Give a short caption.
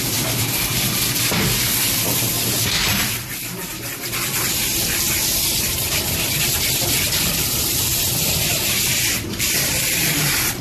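Water spraying from a hand-held shower sprayer onto a dog in a dog-wash tub.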